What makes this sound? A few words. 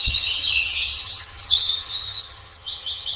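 bird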